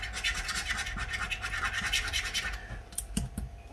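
A coin scratching the coating off a paper scratch card in rapid back-and-forth strokes, which stop a little past halfway. A couple of light clicks follow near the end.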